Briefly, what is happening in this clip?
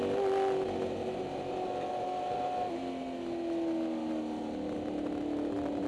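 Ford 289 Windsor V8 of a 1964 Mustang race car at racing speed, heard from inside the cabin.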